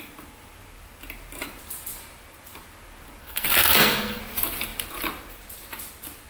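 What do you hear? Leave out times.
Canaries moving about in a wire cage.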